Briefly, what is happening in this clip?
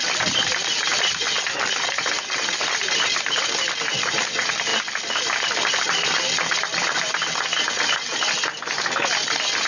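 A small group of spectators clapping steadily and continuously.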